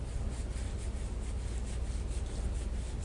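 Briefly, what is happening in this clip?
Soft-tissue massage on a patient's back and neck: faint repeated rubbing strokes over a steady low hum.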